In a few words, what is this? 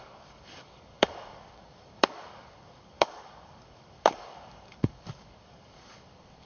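axe batoning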